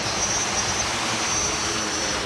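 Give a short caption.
Multirotor drone's propellers whirring steadily with a high whine.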